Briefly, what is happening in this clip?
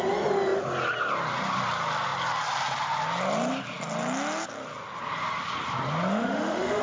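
Nissan 200SX S14 drifting: the engine revs climb and fall over and over while the rear tyres spin and screech in long slides.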